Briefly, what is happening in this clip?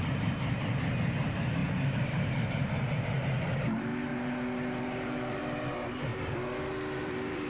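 Norfolk & Western Class J 4-8-4 steam locomotive 611 running past at speed with a steady, noisy rumble.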